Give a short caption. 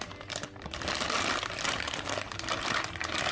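Clear plastic packaging bags crinkling and crackling as hands handle and unwrap them.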